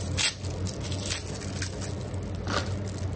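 Plastic wrap crinkling and rustling in a few short bursts as it is peeled off a round of cheese.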